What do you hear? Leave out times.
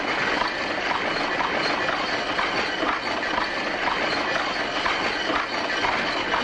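Horse-drawn carriage clattering along a street: hooves and iron-rimmed wooden wheels rattling in a dense, steady clatter.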